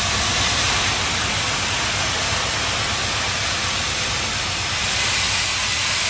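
Steam locomotive Sir Nigel Gresley, an LNER A4 Pacific, venting steam at its front end: a loud, steady hiss with a low rumble beneath.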